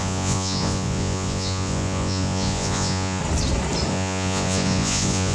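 Outdoor background: a steady low rumble with short, high chirps of small birds and a few light clicks and rustles in dry leaf litter.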